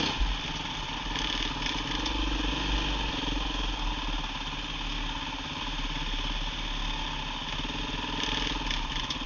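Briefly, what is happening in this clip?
Enduro dirt bike engine running at low, varying revs while riding a rocky canyon trail, with clatter and knocks from the bike going over rocks.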